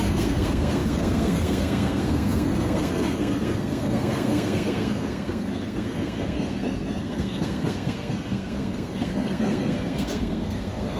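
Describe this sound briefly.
Mixed freight train rolling past at close range: a steady rumble of steel wheels on the rails as the boxcars, autorack and tank cars go by.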